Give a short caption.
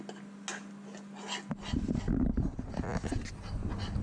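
Metal spoon scraping and clinking against a small saucepan as a thick egg-yolk custard filling is stirred over a gas flame, in many quick irregular strokes.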